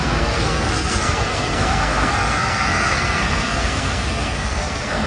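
Street traffic noise: a steady low rumble of vehicles with a hiss that swells a little in the middle.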